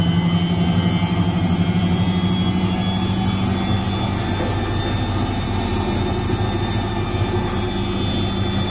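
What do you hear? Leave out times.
Luxor WM 1042 front-loading washing machine spinning up.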